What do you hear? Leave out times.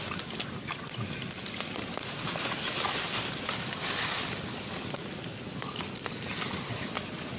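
Wood fire crackling under a clay cooking pot.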